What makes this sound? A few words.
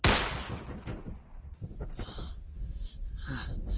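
breathing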